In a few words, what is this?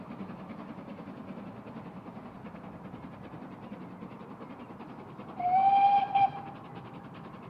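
steam whistle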